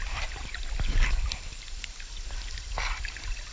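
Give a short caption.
Creek water lapping and splashing right at a camera held at the water's surface, with a steady low rumble and scattered small splashes from a person floating in the current.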